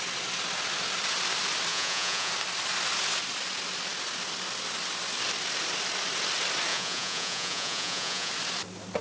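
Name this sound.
sizzling meat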